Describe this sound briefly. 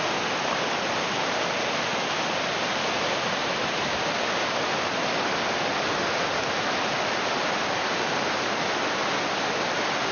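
Loud, steady rushing of the Hammersbach mountain stream and its cascades through the narrow Höllentalklamm gorge.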